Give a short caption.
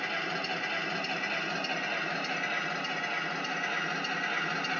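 Simulated tank engine idling, played by an IBU2 Pro sound unit through a transducer in the hull of a Heng Long RC Panther tank, with an even low pulse.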